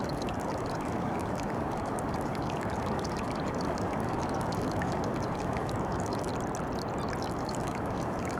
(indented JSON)
{
  "title": "Whitby, UK - waterfall ette ...",
  "date": "2014-06-26 10:25:00",
  "description": "Water running over small ledge into rock pool ... under Whitby East Cliffs ... open lavalier mics on mini tripod ... bird calls from ... herring gull ... fulmar ...",
  "latitude": "54.49",
  "longitude": "-0.61",
  "altitude": "1",
  "timezone": "Europe/Berlin"
}